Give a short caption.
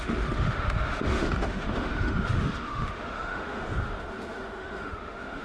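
Niner e-RIP 9 electric mountain bike riding a dirt trail: rumbling tyres and rattling bike, wind buffeting the microphone, and a steady wavering whine from the mid-drive motor.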